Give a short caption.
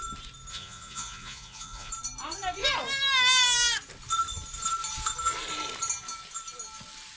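Goats bleating.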